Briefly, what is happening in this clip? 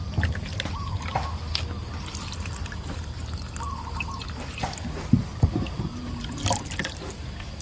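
Coconut milk being squeezed by hand from grated coconut through a plastic strainer, dripping and trickling into a glass bowl.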